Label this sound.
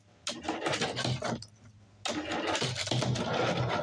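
fingerboard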